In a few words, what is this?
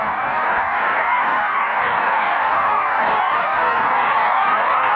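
microphone hiss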